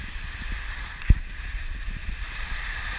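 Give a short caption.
Skis sliding and carving on packed snow: a steady hiss that swells and fades with the turns, over a low wind rumble on the microphone. A few short sharp knocks stand out.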